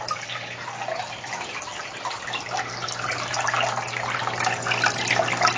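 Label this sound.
water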